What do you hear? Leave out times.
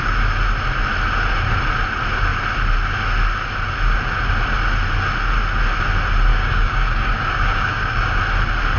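Steady wind rush over a motorcycle helmet camera at road speed, with the motorcycle's engine and road noise as a low rumble beneath.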